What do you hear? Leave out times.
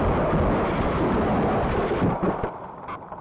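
A car skidding.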